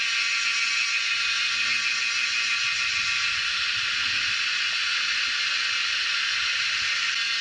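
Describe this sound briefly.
A steady, loud hiss.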